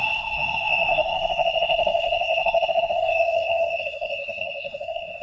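A bird calling in a long, rapid series of low hoots that steps down in pitch, with a second series overlapping it, fading out near the end. A steady high insect trill runs underneath.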